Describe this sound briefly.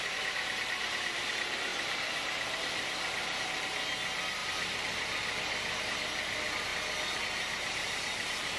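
Sawmill band saw blade running and cutting lengthwise through a teak log: a steady high whine over a continuous sawing hiss, unbroken and even in loudness.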